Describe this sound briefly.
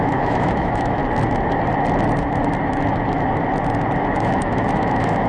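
Steady drone of engine and road noise inside a truck's cab cruising at about 55 mph on the highway.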